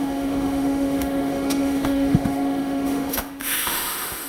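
Steady electrical hum with a few light clicks as the TIG torch is set on the plate, then about three and a half seconds in a sharp click and a steady hiss as the TIG arc strikes for the cap pass.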